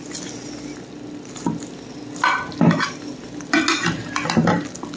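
Slotted metal spatula cutting into a cheese-topped hash brown casserole, clinking and scraping against the glass baking dish. A few sharp clinks and scrapes start about one and a half seconds in, the loudest near three seconds.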